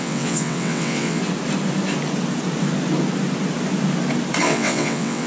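A dial indicator on a magnetic stand being positioned by hand on a cylinder head: a light click about half a second in and a sharper metal click about four and a half seconds in, over a steady low hum.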